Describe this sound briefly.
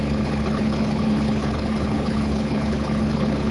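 A steady machine hum with a few constant tones, unchanging throughout.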